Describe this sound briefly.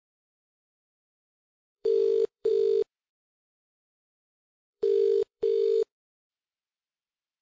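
Telephone ringback tone on the calling line.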